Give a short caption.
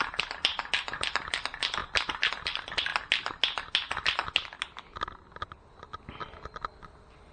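Aerosol can of Rust-Oleum truck bed liner shaken hard.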